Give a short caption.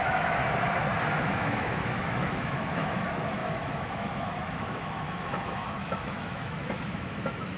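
Steam-hauled passenger train rolling past.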